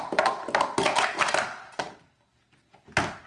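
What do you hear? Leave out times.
Plastic sport-stacking cups clattering in a fast flurry as a 3-3-3 stack is built up and taken down on a stacking mat, ending in a couple of sharp knocks as cups tip over: a fumbled run.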